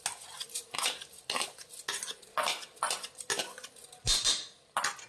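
Metal spatula clinking and scraping against a steel bowl as washed rice is pushed out into a pressure cooker: a string of sharp clinks, with a heavier knock about four seconds in.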